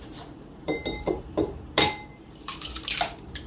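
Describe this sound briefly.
Eggs being cracked two at a time into a ceramic bowl.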